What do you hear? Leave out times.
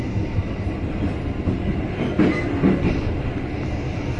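Passenger train heard from inside a carriage as it runs over the rails: a steady low rumble with sharp clacks as the wheels cross rail joints and points.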